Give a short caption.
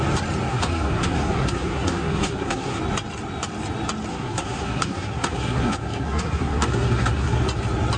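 Metal spatula clacking and scraping against a large flat pav bhaji griddle (tawa) in rapid, irregular strokes as the bhaji is mashed and stirred, over a steady rumble of street traffic and engines.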